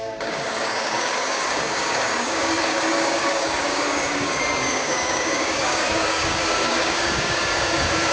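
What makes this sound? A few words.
electric drill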